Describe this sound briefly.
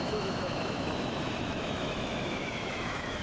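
Snow tube sliding down a groomed tubing lane: a long rushing whoosh of the tube on the snow and wind past the microphone, sweeping up and down in pitch.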